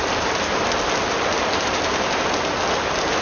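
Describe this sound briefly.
Steady gentle rain falling, an even hiss with faint small ticks scattered throughout.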